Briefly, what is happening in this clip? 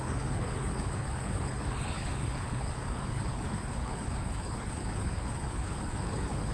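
Steady, high-pitched insect trill over a low background rumble.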